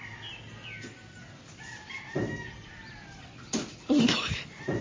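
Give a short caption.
Chickens clucking and crowing at intervals. Several sharp knocks and slaps come from a trowel working cement mortar against the hawk and the block wall.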